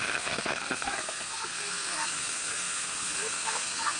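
Water pouring and spraying down from a water play structure, a steady hiss of falling water with splashing strokes in the first second. Voices call faintly in the background.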